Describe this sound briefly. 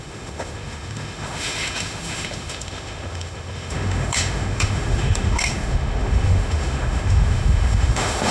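After a quiet start with a single knock, a metal ladle stirs lamb and onions frying in a large aluminium pot, clinking sharply against its sides a few times. The meat sizzles steadily under the ladle.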